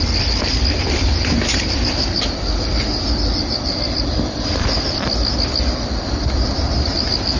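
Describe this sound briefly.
Insects chirring steadily in a high, fast-pulsing trill, over a low rumble with a few scattered faint clicks.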